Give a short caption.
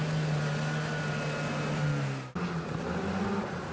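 UAZ-469 off-road vehicle engines revving under load through mud and water, the pitch rising and falling with the throttle.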